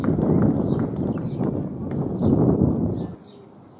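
A loud rushing outdoor noise in two swells that cuts off suddenly near the end. Over it a bird sings short runs of quick, high chirps.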